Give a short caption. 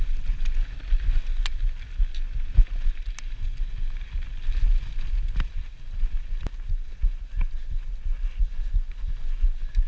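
Mountain bike rolling fast down a dirt singletrack: wind buffets the camera microphone in a steady low rumble, with tyre noise and sharp knocks and rattles as the bike hits bumps and roots.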